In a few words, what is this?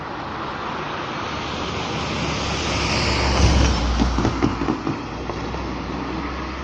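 road traffic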